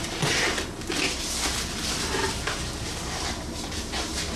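Cardboard and paper packaging being handled: a few short rustles and light knocks in the first second and a half, then quieter rustling.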